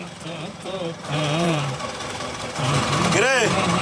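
A motor scooter's engine running at idle under voices, with one loud drawn-out voice call rising and falling in pitch near the end.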